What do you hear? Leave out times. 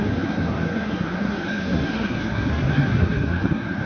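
Train running on rails.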